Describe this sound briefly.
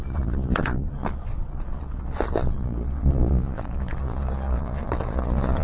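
Handling noise of a plastic tackle box and a soft gear bag.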